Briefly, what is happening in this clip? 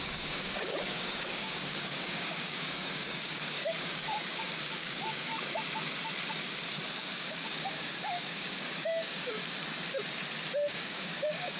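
Steady rush of flowing water in a natural pool, with short high beeps scattered through it.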